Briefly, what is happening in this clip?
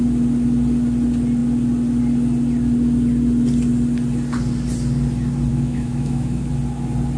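A steady low hum.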